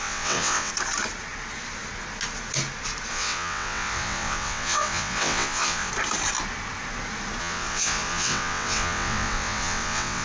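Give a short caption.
Ink cartridges being pulled out of a Brother MFC-J6930DW inkjet printer's cartridge bay and set down: about ten sharp plastic clicks and clacks at uneven intervals.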